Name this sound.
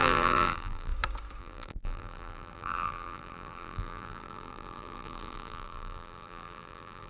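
dirt bike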